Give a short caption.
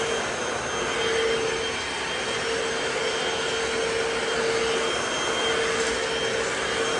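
Hoover FloorMate hard-floor wet cleaner running steadily as it is pushed back and forth over a wet laminate floor, its suction motor holding a steady whine.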